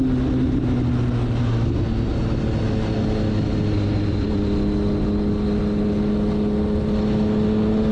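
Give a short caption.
Triumph Speed Triple R's 1050 cc inline-three engine running under way on the road.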